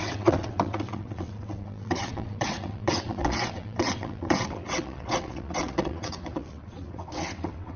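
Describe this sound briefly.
Hand ratchet with an 8 mm socket on an extension clicking rapidly as it backs out the two bolts holding a tail light housing.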